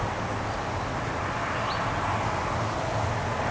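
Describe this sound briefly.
Low, steady rumble of a distant freight train with an electric locomotive, under an outdoor wash of noise.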